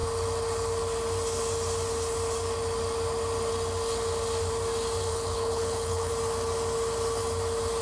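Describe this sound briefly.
Laser cutter running as it cuts a wooden sheet: a steady whirring hum with one constant droning tone that never changes.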